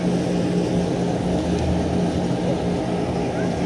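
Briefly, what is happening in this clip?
A steady low mechanical hum with a constant drone that holds unchanged throughout, like a motor or engine running.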